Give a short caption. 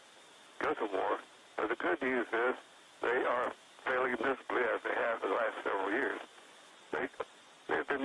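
Speech only: a man talking in phrases with short pauses, his voice thin like a telephone line.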